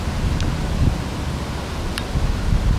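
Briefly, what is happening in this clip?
Wind rumbling on the camcorder microphone.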